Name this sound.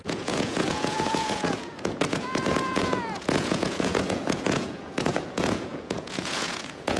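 fireworks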